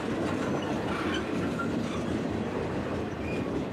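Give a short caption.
Loaded freight flatcars rolling past close by: a steady rumble of steel wheels on the rails with clicking over the rail joints and a few faint high squeaks from the wheels.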